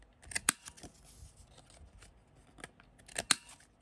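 Corner rounder punch cutting the corners of thick paper cards. There are two sharp snaps about three seconds apart, each coming just after a short crunch as the punch is pressed down.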